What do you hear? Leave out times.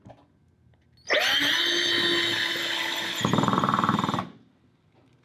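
Cordless drill driving a Tapcon masonry screw into a concrete block wall.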